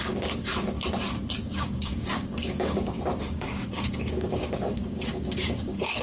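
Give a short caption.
A person crunching and chewing ridged potato chips: a steady run of crisp crunches.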